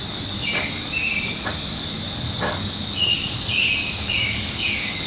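Woodland songbird singing faintly in short, high, repeated phrases, two near the start and a quicker run of four in the second half, over a steady high-pitched hum.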